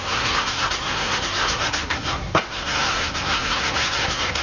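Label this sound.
sandpaper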